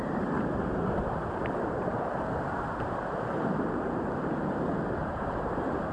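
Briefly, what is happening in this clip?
Steady rushing of whitewater rapids on a river in high flood.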